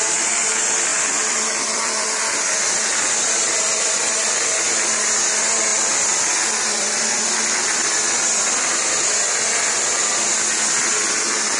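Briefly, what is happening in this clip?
Cement plaster pump-and-spray machine in use: a loud, steady hiss of compressed air and mortar blasting from the spray gun nozzle onto a brick wall, with a low hum of the machine beneath it.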